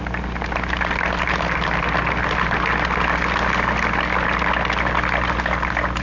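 Audience applauding: a dense patter of clapping that builds about a second in and dies away near the end, over a steady low hum.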